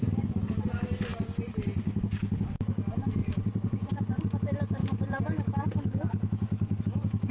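Small motorcycle engine running steadily with a rapid, even putter, with a brief dip about two and a half seconds in.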